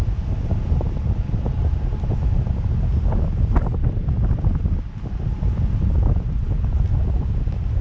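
Wind buffeting the microphone of a camera rig on a parasail in flight: a steady, loud, low rumble with a few brief clicks in the middle. It dips briefly about five seconds in.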